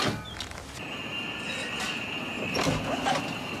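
A front door being opened: a sharp clack of the latch near the three-second mark, over a steady faint background hum.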